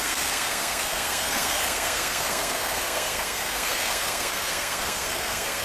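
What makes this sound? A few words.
waves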